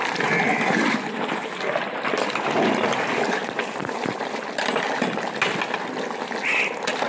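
A metal ladle stirs and scrapes through thick meat curry in a large aluminium pot, knocking against the pot, with sharp clicks scattered throughout and several close together a little after halfway.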